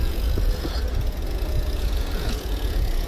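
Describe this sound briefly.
Mountain bike riding over a dirt trail: tyre noise and rattling of the bike, with a steady low wind rumble on the microphone.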